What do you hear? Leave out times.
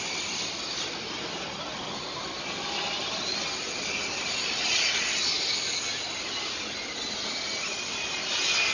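Radio-controlled model race cars lapping a track.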